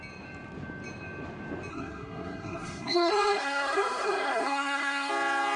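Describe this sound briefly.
Canadian National freight train's diesel locomotive sounding its multi-note horn as it approaches.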